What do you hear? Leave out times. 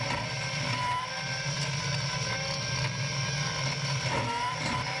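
Caterpillar 297C compact track loader's diesel engine and hydraulics running hard as it drives a front-mounted hydraulic bush hog through brush: a steady drone with a high whine. Its pitch sags and recovers several times as the cutter takes on load.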